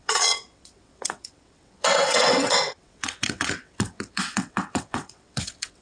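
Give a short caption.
Crisp sweet potato chips being set onto a parchment-lined plate with tongs: a series of light clicks and taps of tongs and chips.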